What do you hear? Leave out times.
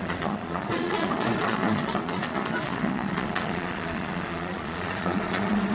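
Sumitomo hydraulic excavator working, its diesel engine running steadily under a constant hum while the boom and bucket move.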